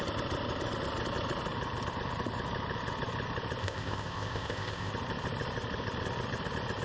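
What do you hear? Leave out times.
KTM 300 two-stroke dirt bike engine running at low trail speed.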